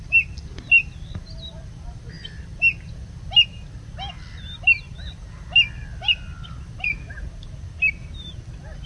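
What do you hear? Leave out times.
Wading birds calling.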